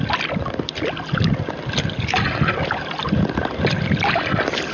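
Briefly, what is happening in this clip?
Wooden paddle strokes in the water beside a skin-on-frame kayak.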